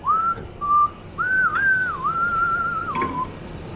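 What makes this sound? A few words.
whistling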